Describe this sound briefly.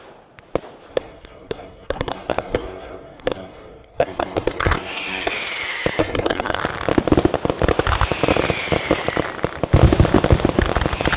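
Fireworks display going off.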